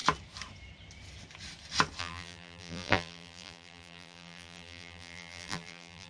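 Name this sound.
knife chopping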